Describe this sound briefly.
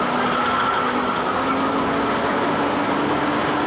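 KiHa 52 diesel railcar running along the line, heard through an open window, with the engine and wheels on the rails making a steady noise.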